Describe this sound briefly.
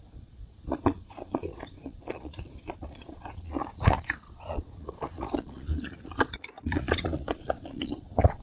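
Close-up chewing of crunchy food, a dense, irregular run of crisp crunches and wet chewing.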